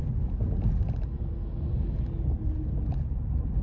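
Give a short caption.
Steady low rumble of a car driving along, heard from inside the car: engine and tyre noise on the road.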